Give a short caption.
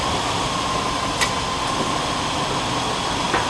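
Toyota Land Cruiser 100 series engine idling steadily, heard from under the front of the vehicle, with only a faint soft thump or two and no heavy driveline clunk.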